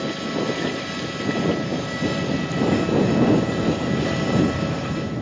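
Challenger MT855B track tractor, its Caterpillar C15 engine running steadily under load while pulling a John Deere air drill and commodity cart through the field, with the steady hum of the cart's fan that blows seed through the drill. The sound fades out near the end.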